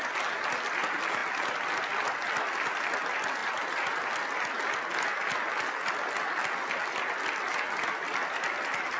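Standing ovation in a legislative chamber: a large crowd of people clapping steadily.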